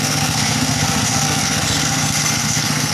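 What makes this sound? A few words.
threshing machine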